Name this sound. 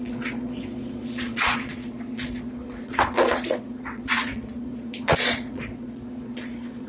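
washing machine panel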